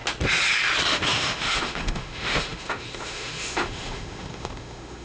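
Handling noise as a small ruler and a sheet of paper are slid and positioned on a cutting mat: a rustling scrape about half a second in, then a few light clicks and taps as the ruler is set down and lined up, fading toward the end.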